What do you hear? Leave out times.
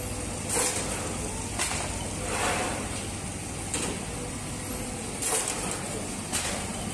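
Automatic sangak bread dough machine running: a steady mechanical hum from its motor and rollers.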